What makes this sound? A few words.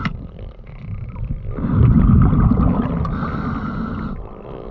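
diver breathing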